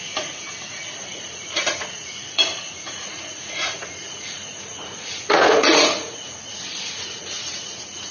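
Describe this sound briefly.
Hot oil sizzling in a kadhai just after frying peanuts, with a metal ladle scraping and knocking against the pan several times as the peanuts are lifted out.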